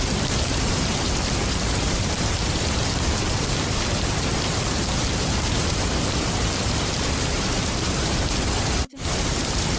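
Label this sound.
rain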